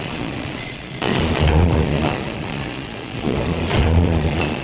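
Stamping presses running, a heavy low thump with each press stroke, two of them about two and a half seconds apart, over steady machine noise.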